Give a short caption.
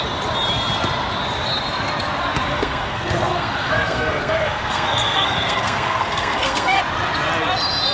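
Busy sports-hall din: many voices chattering and volleyballs being hit and bouncing across the courts.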